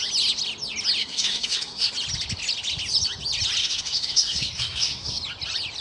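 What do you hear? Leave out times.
Many small birds chirping together in a dense, continuous chorus of short overlapping calls.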